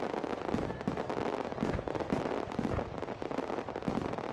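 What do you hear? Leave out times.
Starmine fireworks display: many shells fired and bursting in rapid succession, a continuous barrage of sharp bangs and pops.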